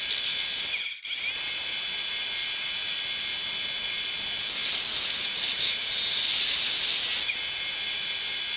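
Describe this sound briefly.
Metal lathe turning a steel shaft, the tool cutting with a steady high-pitched ringing as chips stream off.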